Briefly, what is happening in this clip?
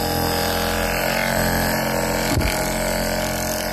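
Percussive massage gun with a ball head running steadily against bare skin, a quiet, even motor buzz.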